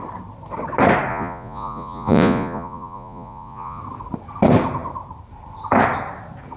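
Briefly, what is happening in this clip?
Sharp cracks and thuds at irregular intervals from an honor guard's ceremonial drill: rifles and boot heels striking.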